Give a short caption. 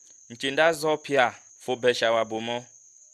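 A man's voice speaking in short phrases, with gaps between them, over a continuous thin high-pitched whine that holds steady throughout.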